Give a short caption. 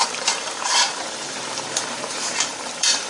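Spoon scraping and clicking softly in a steel karahi as softened tomatoes are lifted out of the simmering chicken, over a faint steady sizzle from the pot.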